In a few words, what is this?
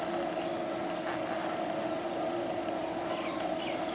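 bird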